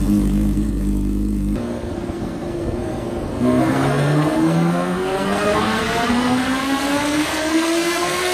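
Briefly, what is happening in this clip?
Kawasaki Ninja H2 Carbon's supercharged inline-four revving hard on a dyno run, its pitch climbing through the gears with a drop at each shift.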